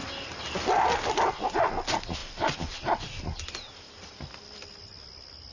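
Mountain gorilla giving a run of short calls, about two a second, starting about half a second in and loudest at the first, over a steady high-pitched hum.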